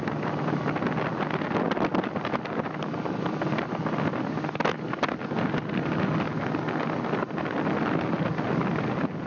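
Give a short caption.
A small boat's outboard motor running at a steady cruising speed, a constant drone under heavy wind buffeting on the microphone and the rush of water past the hull.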